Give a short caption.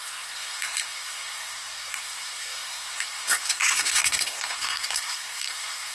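Metal spoon clicking and scraping against a plastic dye jar and the bound shirt as powdered dye is scooped out and tapped onto the fabric: scattered short clicks, a few coming in quick clusters.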